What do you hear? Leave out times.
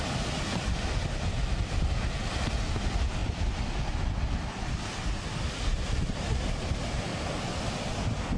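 Wind buffeting the microphone over a steady rush of breaking ocean surf.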